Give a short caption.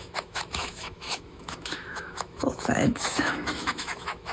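Ink blending tool's foam pad being dabbed and swiped over the edges of a paper tag.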